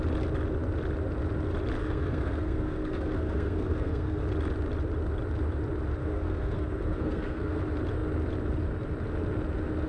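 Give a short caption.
Car driving slowly along a street.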